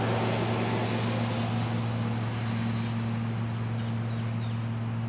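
Passing road traffic whose rushing noise fades away over the first couple of seconds, over a steady low hum.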